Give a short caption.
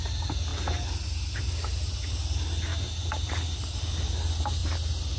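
Steady high-pitched chirring of field insects, over a low steady rumble, with scattered faint clicks and knocks.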